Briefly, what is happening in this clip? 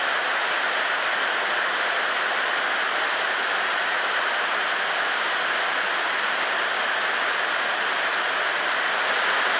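Steady rain falling, an even hiss that steps slightly louder or softer a few times.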